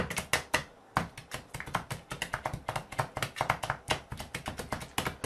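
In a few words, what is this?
spatula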